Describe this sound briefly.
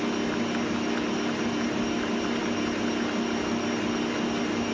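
Electric stand mixer running steadily at speed, its whisk beating whipping cream in a stainless steel bowl until it thickens and holds its shape.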